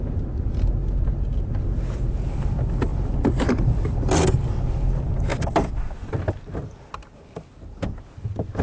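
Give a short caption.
A Chevrolet TrailBlazer's engine running at a low idle as the SUV backs slowly into the garage.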